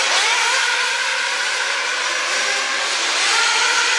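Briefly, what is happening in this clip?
Several radio-controlled off-road racing cars running together, their small motors revving up and down in a high-pitched whine as they accelerate and brake around the track.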